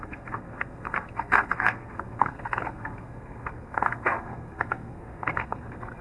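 Plastic snack-tray packaging being peeled open by hand: irregular short crackles and crinkles with a few sharp plastic clicks.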